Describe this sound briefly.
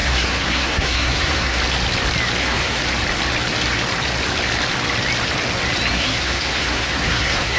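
Water of a two-tier sandstone fountain falling from its upper and lower bowls and splashing into the pool below: a steady patter and splash.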